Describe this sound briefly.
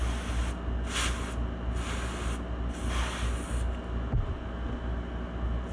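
Small brush scrubbing a liquid-damaged laptop logic board with cleaning solvent to lift the corrosion: a steady, fast, scratchy brushing.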